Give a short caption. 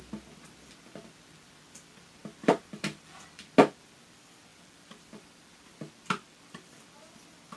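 Metal wire whisk stirring a glue and liquid-detergent slime mixture in a plastic bowl, its wires clicking and knocking irregularly against the bowl.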